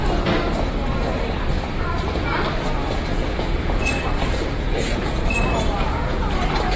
Liujia Station, 新竹縣竹北市 - Walk at the station
Walk at the station, From the station platform, To the hall, To export direction
Hsinchu County, Taiwan, 17 January